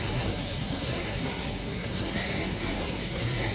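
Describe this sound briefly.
Babaranjang coal train's open-top coal wagons rolling past at close range: a steady rumble of steel wheels on rail, with irregular clatter as the wheels cross rail joints and a few brief, faint wheel squeals.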